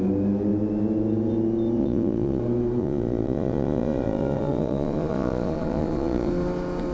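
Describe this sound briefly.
Kawasaki Z900's inline-four engine heard from the rider's seat, revving up and easing off through the gears while riding, its pitch climbing and falling several times.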